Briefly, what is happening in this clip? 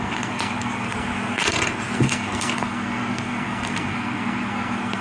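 Plastic DVD case being handled and opened and the disc taken out: a series of sharp clicks and snaps.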